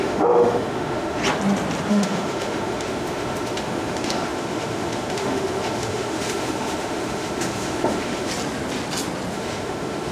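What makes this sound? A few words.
rain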